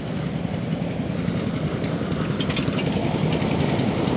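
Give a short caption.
A small engine runs steadily with a low, even hum that grows gradually louder. It is most likely the engine of the red wheeled construction machine beside the lane.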